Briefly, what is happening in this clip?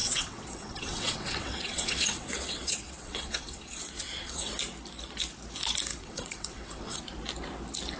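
A person chewing and biting food close to the microphone: faint, scattered wet mouth clicks and smacks, with a few sharper ones now and then.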